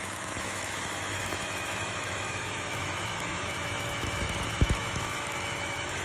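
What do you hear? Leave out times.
Two corded rotary hammers, a Bosch and a Makita, hammer-drilling at once into a concrete block: a steady, loud mechanical din with several whining motor tones.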